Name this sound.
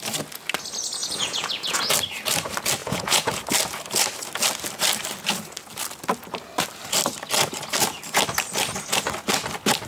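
bark peeling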